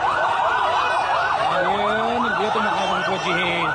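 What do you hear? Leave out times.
Police vehicle siren on a fast yelp.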